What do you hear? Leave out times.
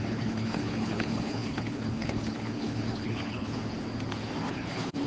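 Outdoor lake ambience: a low steady hum, a thin high steady drone like insects, and a few short bird chirps.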